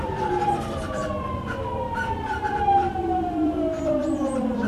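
Traction motors and VVVF inverter of a JR East 209 series 0 (un-renewed) electric motor car, heard from inside the car. They whine in several tones that fall together as the train slows for the next station, and near the end the whine dives sharply and drops away.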